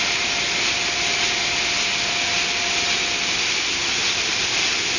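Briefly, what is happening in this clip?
Ice blown at force through a flexible corrugated hose into a fishing boat's hold: a steady, loud rushing hiss.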